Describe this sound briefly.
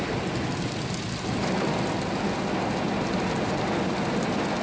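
Green rotating brushes of an automatic rollover car wash scrubbing over the car with water spray, heard from inside the cabin as a loud, steady rumbling wash of noise.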